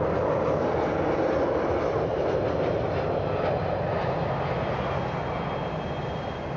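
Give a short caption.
Airbus A321-111 airliner on final approach to landing.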